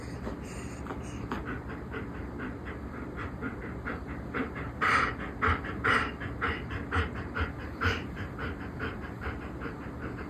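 A German shepherd–collie mix dog panting, quick breaths at about three a second that grow louder midway and then ease off.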